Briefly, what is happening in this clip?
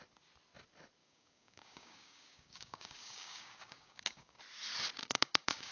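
Ballpoint pen writing on paper, close to the microphone: a quick run of short scratching strokes and taps as each character is written.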